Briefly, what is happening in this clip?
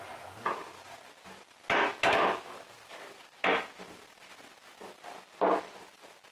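Irregular wooden knocks and taps as a loose wooden shelf and its batten are handled and knocked into place inside a plywood cabinet, about a dozen separate knocks with quiet between.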